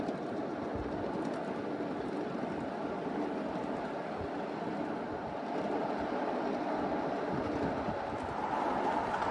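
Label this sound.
miniature train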